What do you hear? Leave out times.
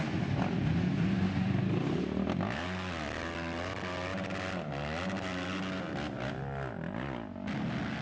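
Racing ATV (quad) engines running hard, several at once, their pitch climbing and dropping as they rev.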